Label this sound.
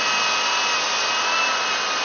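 drill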